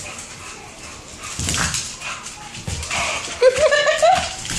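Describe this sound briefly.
A pug scrambling across a hardwood floor after a laser dot.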